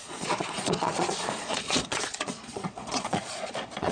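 Cardboard packaging being handled: a paper card and a corrugated cardboard insert slid and lifted out of a box, giving a run of irregular rustles, scrapes and light taps.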